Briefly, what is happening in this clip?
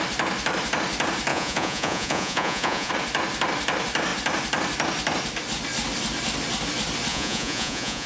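Blacksmith's hand hammer striking hot iron through forging tools on an anvil, blow after blow in a fast, steady rhythm.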